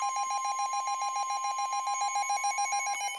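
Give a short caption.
Several Midland NOAA weather radios sounding their warning alarms at once.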